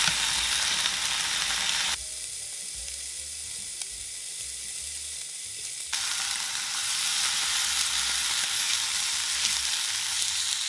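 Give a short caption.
Thin slices of beef sizzling as they sear in olive oil in a nonstick frying pan.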